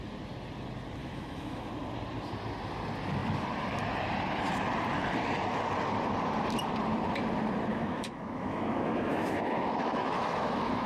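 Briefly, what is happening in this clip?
Road traffic going by.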